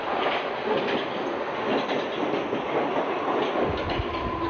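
Unrefurbished London Underground D Stock electric train running past along the platform, its wheels clattering over the rail joints. A steady whine joins in near the end.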